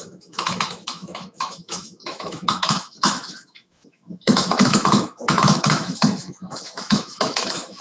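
Typing on a computer keyboard: quick runs of keystrokes, a pause of about a second just before halfway, then a faster, denser run of keys.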